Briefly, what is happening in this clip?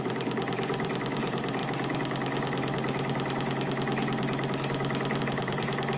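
Small model Stirling engine, machined from bar stock and heated by a methylated-spirit burner, running steadily: an even, fast mechanical whir with fine rapid ticking from its moving parts.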